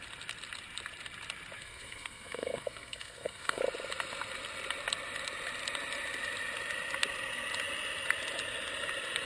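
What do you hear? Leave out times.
Underwater ambience picked up by a submerged camera: a steady hiss with many scattered sharp clicks and crackles, and a few short, muffled low thuds.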